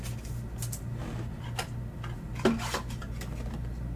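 Trading cards and a clear rigid plastic top loader being handled: light scattered clicks and rustles of card and plastic, with one sharper plastic click about three-quarters of the way in. A steady low hum runs underneath.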